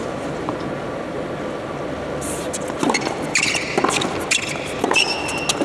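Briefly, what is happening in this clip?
A hushed arena.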